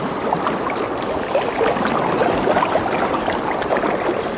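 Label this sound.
water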